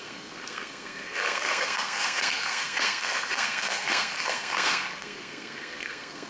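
Wrapper crinkling in the hand: a dense run of crackles lasting about three and a half seconds, with the loudest crackle just before it stops.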